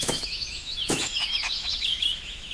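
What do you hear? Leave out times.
Birds chirping and trilling in a dense background chorus, made of many short calls and quick trills. A few sharp clicks are mixed in.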